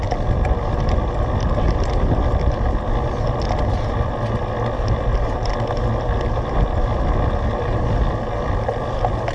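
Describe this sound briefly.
Cyclocross bike being raced over muddy ground: a dense, loud rumble of tyres and rattling drivetrain and frame.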